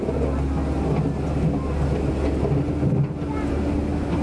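Komatsu PC130F-7 excavator's diesel engine running steadily as the boom and bucket work, with water rushing over a weir behind it.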